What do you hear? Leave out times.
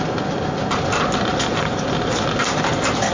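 Two guinea pigs biting and crunching into a raw red bell pepper.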